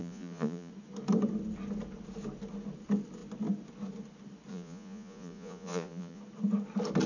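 Motherboard being worked loose from its metal tray inside a plastic all-in-one PC shell by hand: irregular light clicks, taps and rattles of circuit board against metal and plastic, with a few sharper knocks, the last near the end.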